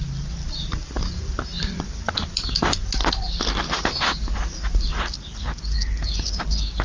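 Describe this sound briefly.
Outdoor ambience: scattered light clicks and rustles over a steady low rumble.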